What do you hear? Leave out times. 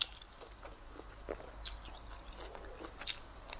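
Close-miked chewing with irregular sharp crunches as a person eats crisp-crusted grilled stinky tofu.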